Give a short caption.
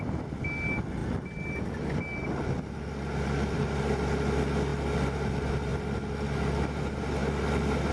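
Takeuchi TL140 tracked skid steer's Isuzu four-cylinder diesel running steadily as the machine drives and works its bucket.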